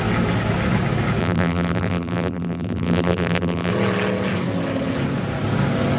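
Inboard racing hydroplanes of the 5-litre class running flat out on the water: a steady, loud engine drone whose pitch shifts about two and a half seconds in.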